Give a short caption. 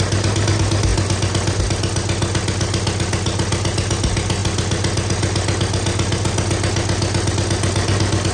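Homemade 3D-printed single-cylinder four-stroke spark-ignition engine running on its own with a rapid, even beat.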